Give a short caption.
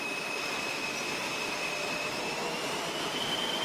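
Aircraft turbine engines running on a carrier flight deck: several high-pitched whines that drift slowly up and down over a steady rumble.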